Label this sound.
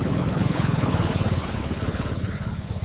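motor vehicle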